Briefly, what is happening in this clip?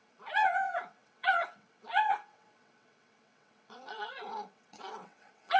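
Bluetick coonhound puppy barking, about eight high-pitched barks in short groups.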